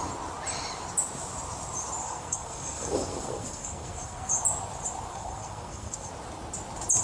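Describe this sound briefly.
Crickets chirping faintly.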